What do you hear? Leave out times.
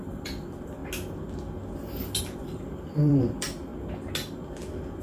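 Close-up wet mouth sounds of ripe mango being eaten off the peel: scattered smacks and sucking clicks.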